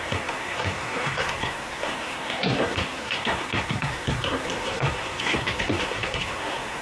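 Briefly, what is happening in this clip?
A cat running and pouncing after a ribbon wand toy: irregular thumps and patters of its paws on a foam play mat, with a few sharper knocks.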